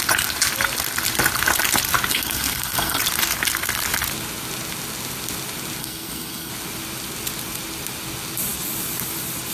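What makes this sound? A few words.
frying eggs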